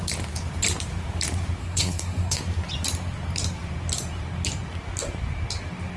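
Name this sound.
footsteps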